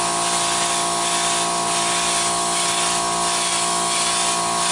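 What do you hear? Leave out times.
Airbrush spraying, its air and paint hiss rising and falling in rapid, even pulses as the trigger is worked to mist transparent colour over a painted T-shirt.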